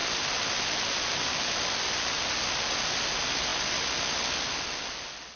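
Steam hissing steadily from the jets of a homemade 5-inch steel-ball aeolipile spinning under full steam pressure. The hiss fades out and stops just before the end.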